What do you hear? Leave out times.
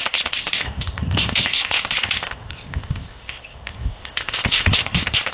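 Aerosol spray paint can being shaken.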